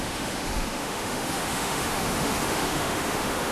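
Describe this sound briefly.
Small ocean waves breaking and washing up a sandy beach: a steady rushing surf.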